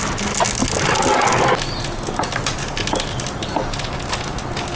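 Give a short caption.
Chef's knife chopping smoked sausage on a wooden cutting board, with rapid taps of the blade on the wood.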